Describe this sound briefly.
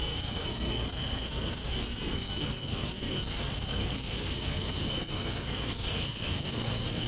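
A faint evening chorus of insects chirring steadily, several high trills overlapping, one of them pulsing rapidly.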